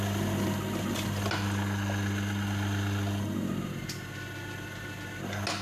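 Motor of a Pessotti shotgun-shell crimping machine running with a steady hum while it crimps a cardboard 12-gauge hull, the hum dipping about three and a half seconds in. A sharp click about one and a half seconds in and a louder one near the end.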